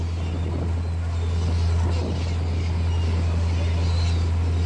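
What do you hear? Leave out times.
Tour boat's engine running with a steady low drone, over the rushing churn of its wake behind the stern.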